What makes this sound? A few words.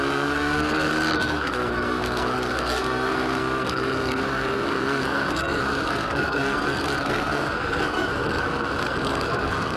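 motorcycle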